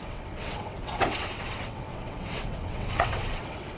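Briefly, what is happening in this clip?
Clear plastic bag crinkling and a scatter of soft clicks as pieces of cooked chicken are handled and pushed onto bamboo skewers.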